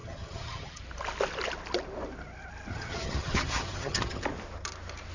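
Fishing line singing under heavy strain from a big hooked fish: a wavering squeaky whine with scattered clicks over a steady low rumble, and a sharp thump about three and a half seconds in.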